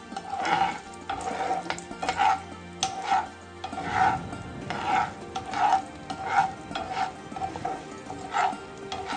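Metal spoon stirring peanuts and dals frying in hot oil in a frying pan: repeated scraping strokes against the pan, a little more than one a second, over a steady sizzle.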